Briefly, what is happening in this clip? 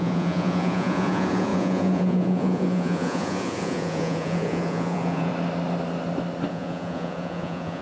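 Class 170 Turbostar diesel multiple unit pulling out of the station.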